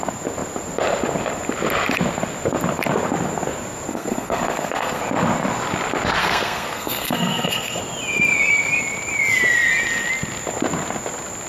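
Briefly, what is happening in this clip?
Fireworks going off: scattered bangs and pops at irregular intervals.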